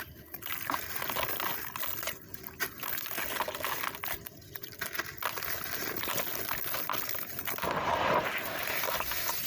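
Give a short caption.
Hands crumbling sandy, dusty lumps in a plastic tub of water. The sound is wet crunching and splashing in irregular bursts with short lulls.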